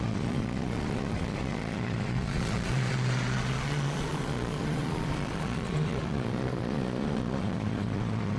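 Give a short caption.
Daihatsu Xenia 1.3 manual's four-cylinder engine pulling steadily uphill, heard inside the cabin.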